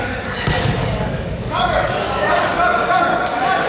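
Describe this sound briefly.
Several players shouting and calling to each other at once across a gym.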